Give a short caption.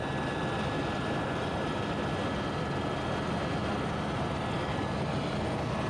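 Tour helicopter in flight, heard from inside the cabin: a steady, loud rush of engine and rotor noise with a steady whine on top.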